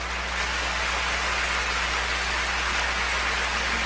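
Steady arena crowd applause heard at low level through the broadcast as a pair's figure skating program ends, with a faint constant electrical hum underneath.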